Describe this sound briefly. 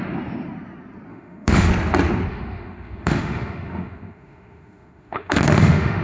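Aerial firework shells bursting.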